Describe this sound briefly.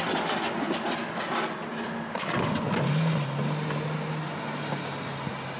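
Ford Fiesta's engine running while the car clunks and bangs.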